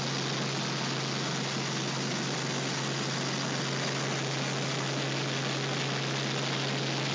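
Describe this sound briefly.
Helicopter in flight heard from inside the cabin: a loud, steady drone of engine and rotors with a strong low hum.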